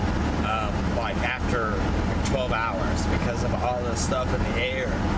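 Steady low road and engine rumble inside the cab of a moving truck, with a man's voice talking over it.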